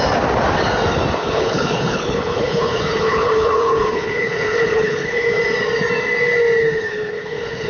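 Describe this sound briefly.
Amtrak Northeast Regional train, an ACS-64 electric locomotive with Amfleet coaches, passing close at speed.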